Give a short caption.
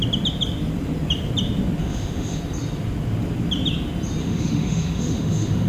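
Chicken chicks peeping in short, high chirps repeated on and off throughout, over a steady low background rumble.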